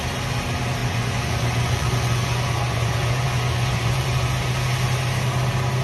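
Steady low drone of heavy diesel engines running, from a large mining excavator and the haul truck it is loading.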